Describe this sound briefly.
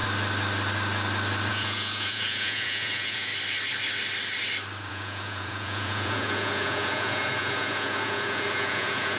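Belt grinder's electric motor running with a steady hum.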